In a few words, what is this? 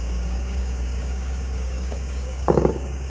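gunfire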